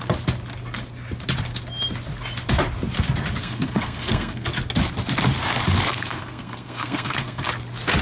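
Newspaper bedding crinkling and rustling under German Shepherd puppies moving about on it, with scattered irregular scratches and taps.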